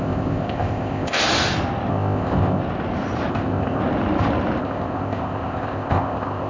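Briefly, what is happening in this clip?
Mine train roller coaster rolling along its track: a steady rumble with irregular clacks from the wheels.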